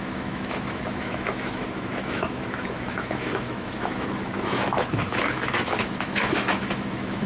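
A cat chewing and licking saury off a plate: irregular small wet clicks and smacks, busier about four and a half to six and a half seconds in.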